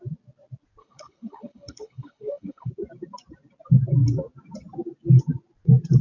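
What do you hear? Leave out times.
A computer mouse clicking irregularly.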